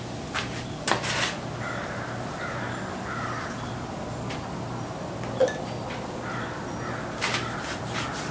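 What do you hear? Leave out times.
Scattered clicks and knocks.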